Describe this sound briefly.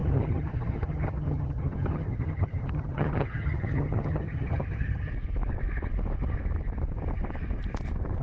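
Strong wind buffeting the microphone: a loud, steady low rumble with a rushing hiss over it.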